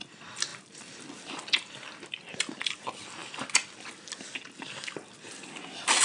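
Crab shells being cracked and eaten by hand: scattered clicks and crunches with chewing, and one louder crunch about five and a half seconds in.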